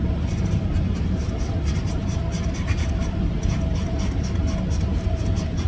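Paintbrush dabbing and stroking on a stretched canvas: a run of short, scratchy strokes, several a second, starting about half a second in, over a steady low room hum.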